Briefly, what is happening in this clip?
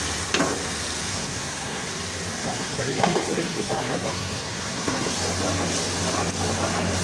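A metal spatula stirring spinach and meat curry in an aluminium pot, the curry sizzling in its oil, with a few sharp knocks of the spatula against the pot. A steady low hum runs underneath.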